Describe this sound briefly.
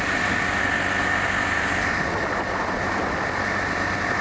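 Motorboat engine running steadily at towing speed, pulling a kneeboarder, over the rush of the boat's churning wake.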